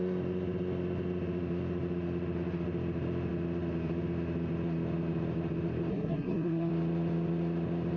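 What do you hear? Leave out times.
Triumph Street Triple 765RS inline three-cylinder engine through a Scorpion Serket Taper carbon exhaust, heard from the rider's seat.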